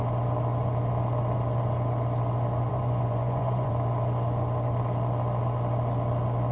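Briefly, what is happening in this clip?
Aquarium pump running with a steady low hum, alongside continuous water bubbling and trickling.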